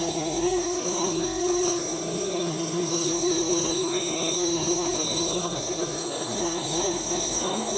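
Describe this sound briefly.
CNC router spindle running at high speed with a steady high whine over the rush of its dust extraction, drilling rows of holes in copper-clad board.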